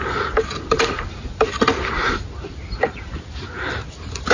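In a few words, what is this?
knife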